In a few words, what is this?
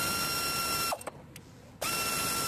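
power ratchet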